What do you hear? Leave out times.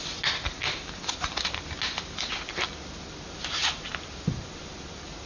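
Handling sounds up close.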